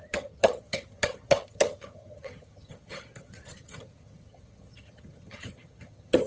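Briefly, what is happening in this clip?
Hands patting a ball of corn masa flat into a bocol.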